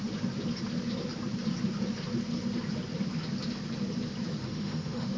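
Aquarium filtration running: a steady rush of moving water with a low hum underneath and faint scattered ticks.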